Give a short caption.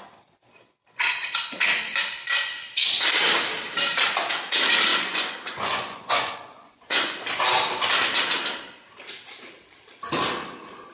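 Fluorescent ceiling light fixture being taken apart by hand: irregular clatter, knocks and rattles of sheet-metal and plastic parts and tubes, coming in bursts with short pauses.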